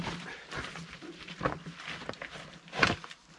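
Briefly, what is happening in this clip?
Mountain bike clambering over wet, slippery limestone rocks: irregular scraping and clattering of tyres and bike on the stones.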